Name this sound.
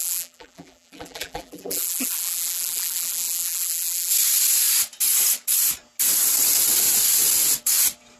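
spray gun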